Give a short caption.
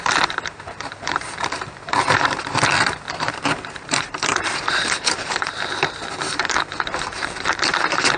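Fabric strip glued down with Titebond II being peeled off foam board: crackling, tearing and scraping as the cured glue pulls up the foam surface.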